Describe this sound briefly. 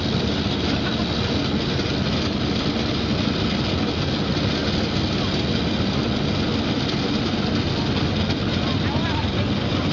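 A large John Deere four-wheel-drive tractor's diesel engine running steadily as it tows a wagon, heard from the wagon just behind it, with wind on the microphone.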